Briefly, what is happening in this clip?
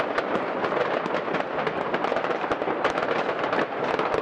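Dense, continuous crackling and banging of many fireworks and firecrackers going off at once, with no pause.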